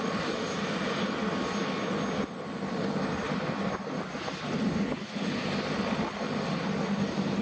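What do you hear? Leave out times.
Airbus H125 (AS350 AStar) helicopter on the ground with its Arriel turboshaft engine running and main rotor turning during start-up: a steady turbine tone over a broad, even running noise.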